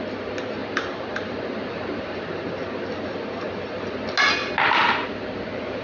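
Two sharp clatters of tableware knocking against a plate about four seconds in, the second ringing briefly, after a few faint ticks, over a steady background hiss.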